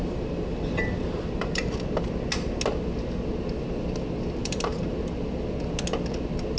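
Scattered metallic clinks and clicks of hand tools and bolts against the exhaust manifold's heat shield as the shield is bolted back on, at irregular moments over a steady low hum.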